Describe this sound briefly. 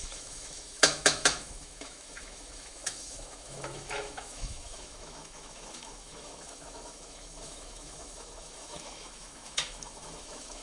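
Broth with rice boiling steadily in a wide steel paella pan over a wood fire, with occasional sharp crackles from the burning wood. This is the rice's first boil, with the fire kept strong to spread the rice through the broth.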